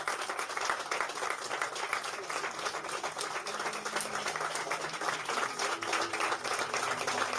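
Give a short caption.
Audience applause.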